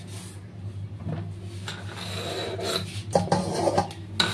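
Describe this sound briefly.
Light rubbing and rustling handling noises with scattered soft clicks, over a steady low hum.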